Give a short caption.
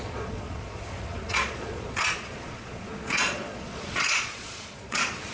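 Scissors snipping through sequined fabric along a paper pattern: about eight short, sharp cuts at uneven intervals.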